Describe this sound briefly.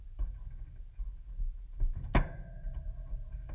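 Pliers and wire terminals clicking and rattling in an air-conditioner condenser's control panel.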